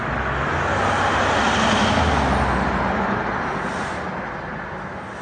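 A motor vehicle driving past on the street: its engine and road noise swell to a peak about one and a half seconds in and then fade as it moves away. A short sharp knock comes near the end.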